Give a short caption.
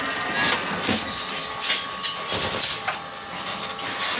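Electric Heil side-loading refuse truck's automated arm at work.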